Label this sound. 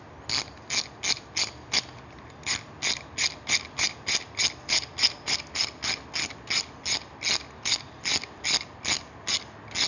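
ratchet screwdriver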